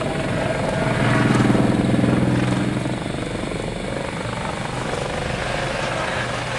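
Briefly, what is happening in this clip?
Eurocopter EC120 Colibri helicopter's turboshaft engine and rotor running in flight, heard from inside the cabin.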